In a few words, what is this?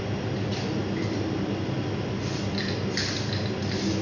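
spray can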